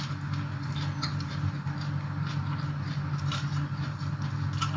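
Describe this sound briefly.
A person eating papaya salad and raw vegetables by hand.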